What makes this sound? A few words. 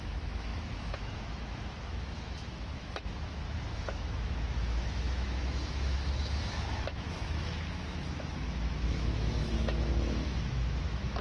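road traffic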